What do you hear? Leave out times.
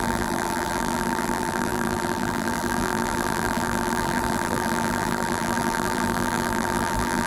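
John Deere compact tractor's diesel engine running steadily, its pitch shifting slightly a few times.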